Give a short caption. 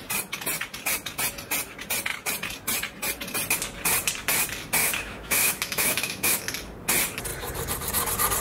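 Hand sanding of hardened filler on a cast-iron frame with a folded piece of sandpaper: many quick, scratchy back-and-forth strokes.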